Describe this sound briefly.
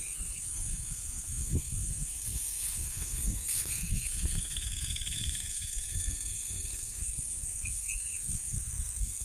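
Outdoor wind ambience.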